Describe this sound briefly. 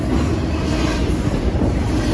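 BNSF double-stack intermodal freight train rolling past at speed, close by: a loud, steady rumble of steel wheels on rail with repeated clicking over the rail joints and short, high wheel squeals coming again and again.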